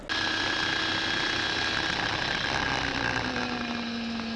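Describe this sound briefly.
Radical SR3 race car engine heard from the onboard camera, pulling hard on a track lap.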